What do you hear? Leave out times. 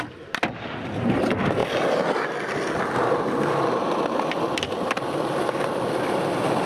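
Skateboard wheels rolling loudly over rough, worn asphalt.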